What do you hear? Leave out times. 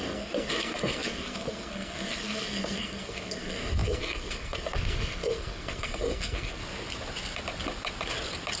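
A shotgun being handled with a camera mounted on it: scattered light clicks, rubs and knocks.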